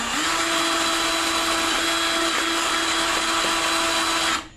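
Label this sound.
arc welder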